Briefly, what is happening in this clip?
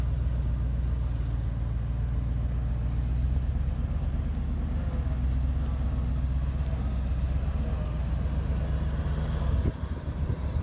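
Dodge C600 grain truck's engine idling steadily.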